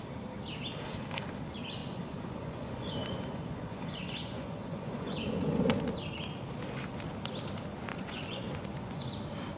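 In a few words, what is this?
bird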